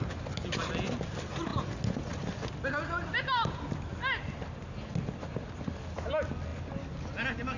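Football players' running footsteps and ball kicks on an artificial-turf pitch, with several short shouts from the players.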